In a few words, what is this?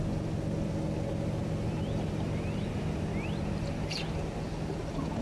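outboard motor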